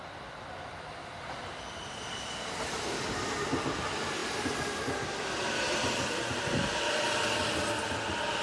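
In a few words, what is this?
train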